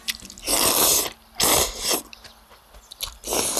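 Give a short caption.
Spicy ramyun noodles slurped from a bowl in three loud slurps, with chewing sounds and small clicks between them.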